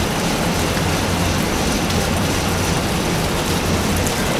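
Steady outdoor ambience: a continuous even rushing hiss with a low steady hum underneath, and no distinct events.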